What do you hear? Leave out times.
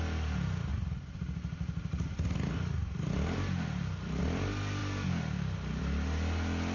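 Honda Vario 110 LED scooter's single-cylinder four-stroke engine running through a WRX standard-racing aftermarket exhaust, giving a bassy note. The throttle is blipped again and again.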